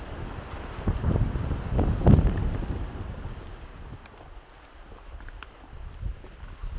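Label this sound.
wind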